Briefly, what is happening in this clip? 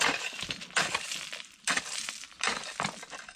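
Pickaxe, mattock and shovel digging into stony, gravelly ground.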